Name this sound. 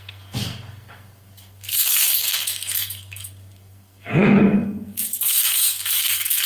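keys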